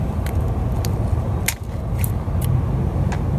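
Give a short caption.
Hand pruning shears snipping through woody succulent stems.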